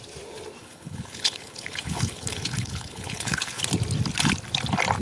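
Hands scooping wet mud and small stranded fish in a shallow muddy puddle: irregular squelches, splashes and trickling water, growing busier after about a second and a half.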